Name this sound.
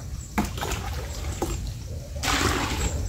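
pouring water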